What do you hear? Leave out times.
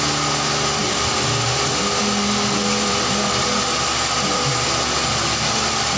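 Table saw running and ripping plywood sheets, a steady machine hum under the hiss of the blade cutting through the wood.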